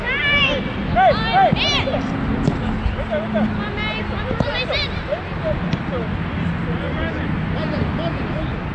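Distant shouts and calls from children playing on a soccer field, several short high calls close together at first and fewer later, over a steady low rumble. Two sharp knocks stand out, about two and a half and four and a half seconds in.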